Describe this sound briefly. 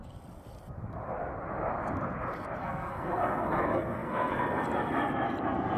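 A-10 Thunderbolt II's twin TF34 turbofan engines on a low pass.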